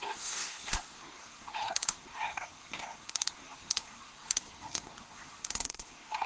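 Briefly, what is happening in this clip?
Steel chisel cutting and scraping into a wooden block while the mouth slot of a small wooden hand plane is cut: a series of short, sharp scrapes and knocks.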